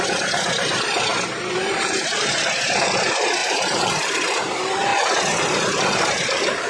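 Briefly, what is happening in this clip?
Truck-mounted wood chipper running, chipping logs fed in by its grapple crane: a loud, steady mechanical noise with a few short rising whines.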